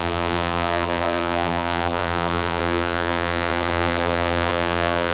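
Heavy rain pouring down with water running, a steady rushing hiss.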